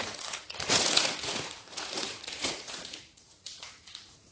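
Paper sterile drape crinkling and rustling as gloved hands smooth and adjust it. The rustling is loudest about a second in and thins to a few faint rustles after about three seconds.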